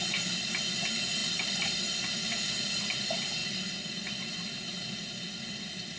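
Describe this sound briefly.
Steady hissing from a live-steam model steam plant, a Stuart Twin Victoria with a Southworth duplex steam pump.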